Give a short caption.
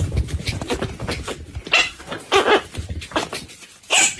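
Puppies growling in long, rough stretches with short pauses while tussling over a bone.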